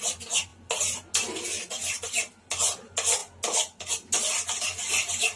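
A spoon scraping and stirring thick rabri (thickened milk) around a kadhai, in quick, irregular, repeated strokes.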